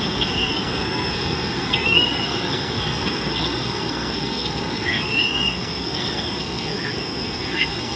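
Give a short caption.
Outdoor bush ambience: wild birds giving scattered short chirps.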